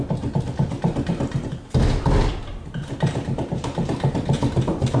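Painter's multi-tool prying under painted wooden window trim, breaking the paint bond: rapid light ticking and creaking, with two sharp knocks about two seconds in.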